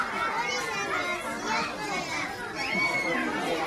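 Background chatter of a crowd of children, many high voices talking and calling out over one another.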